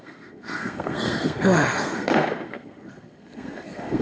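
Fireworks going off: a single sharp bang a little past halfway, after fainter pops and crackling.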